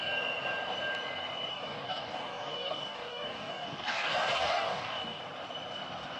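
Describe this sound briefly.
Freight train's empty container flat wagons rolling past, their steel wheels squealing with steady high-pitched tones over the running noise.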